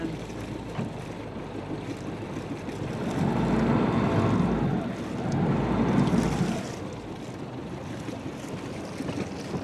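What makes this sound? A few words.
wind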